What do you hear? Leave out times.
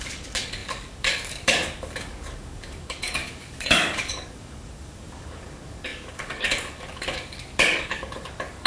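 Pressure flaking of a glass arrowhead with a copper-tipped pressure tool on a small wooden anvil: a string of sharp clicks and small glassy snaps as flakes come off the edge, in irregular clusters with short pauses between them.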